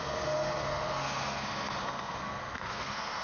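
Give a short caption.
Fisher-Price toy RC car's small battery-powered electric motor and gears whirring steadily as it drives in slow gear over wooden deck boards, with scattered short clicks and knocks.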